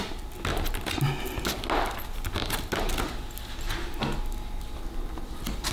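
A piece of corrugated cardboard being dabbed and pressed on a plastic tray and on paper for printing, making a series of short taps, scrapes and rustles.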